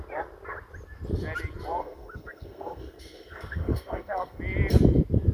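A dog close by whining and yipping in short, high-pitched calls, which come more often and louder near the end.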